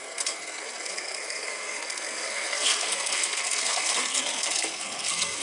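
Motorized vent damper on a gas boiler's flue cycling during the start-up sequence, before the burner fires: its geared actuator motor turns the damper blade. There are a couple of clicks at the start, then from about halfway a busy rattle of small mechanical ticks.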